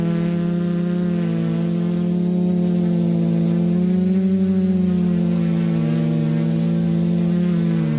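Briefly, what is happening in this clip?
Quadcopter's four Sunnysky 980kv brushless motors spinning 10x4.5 APC propellers in flight, heard up close from the onboard camera: a loud, steady buzz whose pitch drifts slightly up and down as the motors change speed.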